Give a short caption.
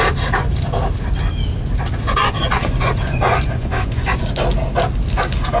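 A dog panting, over a steady low hum.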